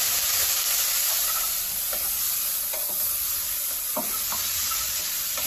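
Grated onion, ginger-garlic paste and freshly added ground spices frying in oil in a pan with a steady sizzle, stirred with a spoon, with a few short scrapes of the spoon against the pan.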